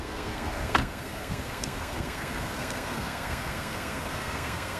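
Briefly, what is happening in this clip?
A car engine running steadily.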